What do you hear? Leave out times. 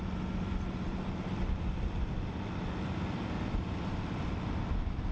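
Vintage farm tractor engines running at low speed as tractors drive past one after another.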